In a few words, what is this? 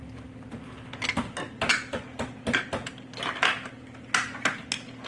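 plastic toy blocks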